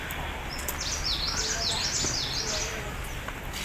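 A small bird singing a quick run of high notes that slide down and up, starting about a second in and lasting about two seconds, over faint outdoor background noise.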